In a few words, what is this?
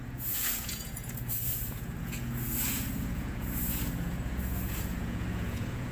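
broom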